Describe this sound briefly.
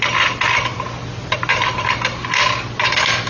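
Thin metal pot-stand plates of a titanium alcohol stove being handled and slotted together: a scattered string of light metallic clicks and taps, some with a short ring.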